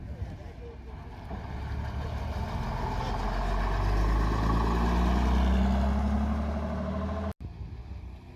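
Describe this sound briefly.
Diesel bus engines pulling away and accelerating past, each engine note rising as it gathers speed.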